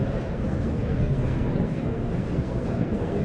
Himmelfahrtlirche, Gustav-Meyer-Allee, Berlin - before the concert
audience, murmur of voices before the concert, Himmelfahrtskirche Humboldthain
(Sony PCM D50, Primo EM172)